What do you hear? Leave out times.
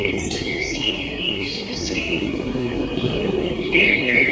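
Small birds chirping in many short, gliding calls over a steady rushing background noise.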